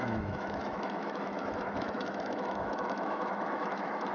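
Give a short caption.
Battery-powered Accucraft K27 model steam locomotive and its freight cars running along garden railway track, the locomotive's on-board Sierra sound unit playing steam sounds over the rattle of wheels on rail.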